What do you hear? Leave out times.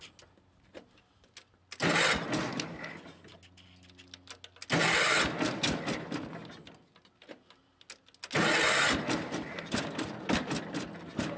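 Cast-iron Kohler K341 16 hp single-cylinder engine on an Allis Chalmers 416 garden tractor being started on its electric starter: four cranking attempts that don't catch.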